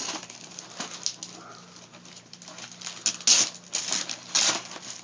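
Wrapping paper being rustled and torn off a gift, a string of short crinkles and rips, with two louder tears about three and four and a half seconds in.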